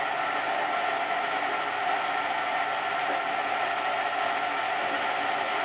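Metal lathe running steadily while its cutting tool faces the end of a brass workpiece: an even mechanical drone of motor and gear train with several steady tones.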